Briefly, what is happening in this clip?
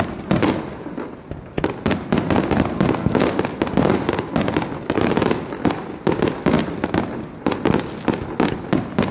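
Fireworks display: aerial shells launching and bursting one after another in quick clusters, with crackling.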